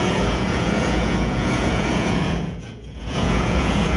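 Handheld gas torch flame blowing steadily as it is passed over a wax toilet ring, melting the wax so it sticks to the floor and runs around the drain pipe to seal it. The flame noise drops away briefly about three seconds in, then comes back.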